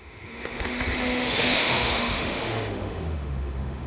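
A car passing by: its sound swells over about a second and a half, peaks about two seconds in, then fades away.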